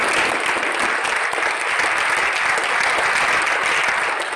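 Audience applauding steadily, easing slightly near the end.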